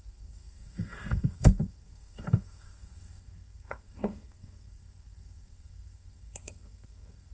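Computer keyboard keystrokes: a quick cluster of key presses about a second in, then single taps a few seconds apart and a couple of light clicks near the end, over a low steady hum.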